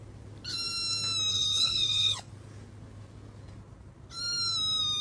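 Kitten meowing: two long, high-pitched meows a couple of seconds apart, each dropping in pitch as it ends.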